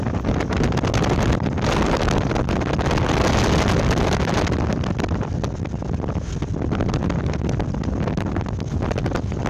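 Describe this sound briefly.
Wind buffeting the microphone over the steady rumble of a vehicle driving on an unpaved dirt road.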